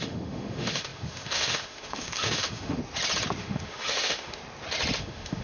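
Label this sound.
airsoft gun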